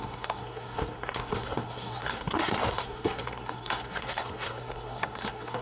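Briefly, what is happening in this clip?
Clear plastic shrink wrap being cut and pulled off a sealed box of hockey cards, crinkling, with scattered clicks and knocks as the box is handled.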